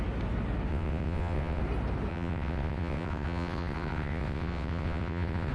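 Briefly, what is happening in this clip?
Busy city street ambience: a steady rumble of traffic under the chatter of a crowd of pedestrians.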